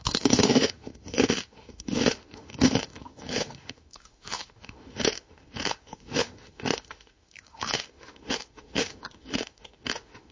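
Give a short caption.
Close-up crunching and chewing of whole crispy fried rice-field crabs.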